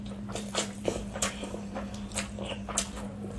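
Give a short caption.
Wet eating sounds of chicken biryani being squeezed by hand and stuffed into the mouth: chewing and lip-smacking with many short clicks, over a steady low hum.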